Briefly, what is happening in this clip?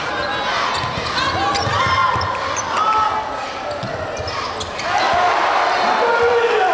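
Game sound in a basketball arena: a ball dribbling on the hardwood court, with indistinct voices from players and crowd. The sound changes abruptly a few times.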